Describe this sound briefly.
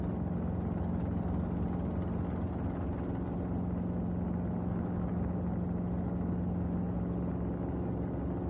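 Robinson R22 helicopter heard from inside its cabin in flight: the piston engine and two-blade rotor make a steady, unbroken drone with a low hum.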